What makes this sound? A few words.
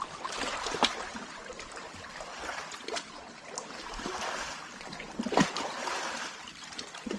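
sea waves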